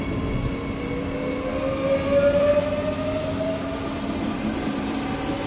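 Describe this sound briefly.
Traction motors of an SBB FV-Dosto double-deck electric train whining, several tones rising steadily in pitch as it accelerates away, over a steady low hum.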